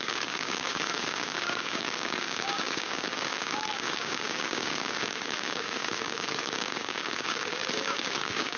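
Steady rain, with many sharp individual drop hits close to the microphone.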